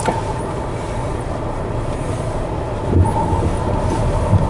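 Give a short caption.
Jeep Renegade Trailhawk's 2-litre diesel engine running and the car driving over a rough gravel track, heard from inside the cabin as a steady low rumble with a faint hum.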